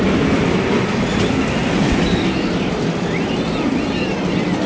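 Steady din of an amusement-park ride in motion, with faint high squeals now and then.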